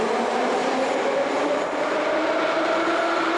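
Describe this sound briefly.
Metro train's traction motors whining as it accelerates.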